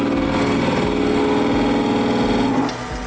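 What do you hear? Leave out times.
Wood lathe running while a twist drill bit in a hand-held Jacobs chuck bores into a small spinning wooden blank: a steady, loud mechanical whir with a pitched tone.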